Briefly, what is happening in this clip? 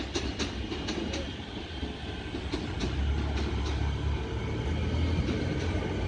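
Siemens Nexas electric suburban train running into the platform.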